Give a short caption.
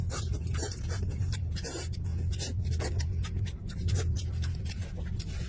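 Close-miked chewing and lip-smacking of a person eating chicken and rice: a steady run of short wet mouth clicks over a continuous low hum.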